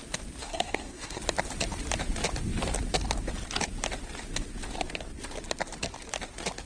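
Hooves of several horses walking, an irregular, overlapping clip-clop over a low rumble.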